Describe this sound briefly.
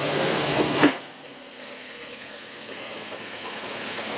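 Drum wood chipper running with a steady machine noise and hum.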